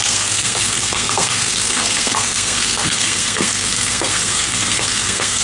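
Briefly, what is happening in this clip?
Chopped red onions sizzling as they go into hot oil with whole spices, ginger and chilies: a steady frying hiss with scattered sharp ticks.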